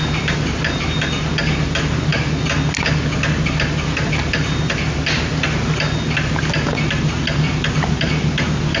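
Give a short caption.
Kienzle mantel clock's mechanical movement ticking steadily and evenly, with a few louder clicks standing out over the ticks.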